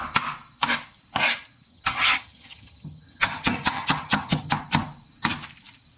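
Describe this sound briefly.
Cleaver chopping through a soft mixture of ground pork, Chinese cabbage and egg on a cutting board, in quick bursts of sharp knocks. A couple of longer scraping sounds fall between the bursts.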